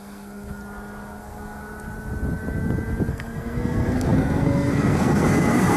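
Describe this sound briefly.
Engine of a radio-controlled P-47 Thunderbolt model plane droning in flight. It grows louder as the plane comes closer.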